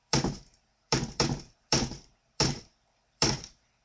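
Hammer driving nails, six blows at uneven spacing, each with a short ring after it.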